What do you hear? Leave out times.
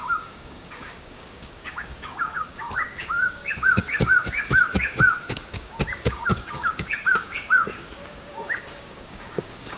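Birds chirping over and over in short, quick calls.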